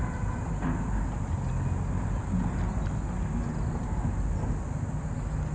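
Steady high-pitched insect chorus, crickets or cicadas, over a low rumble.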